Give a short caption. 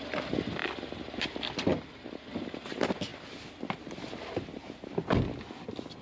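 Footsteps crunching on ice and snow.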